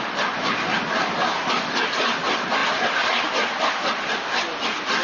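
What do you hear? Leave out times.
Three-cylinder LNER Peppercorn A1 steam locomotive 60163 Tornado working hard uphill.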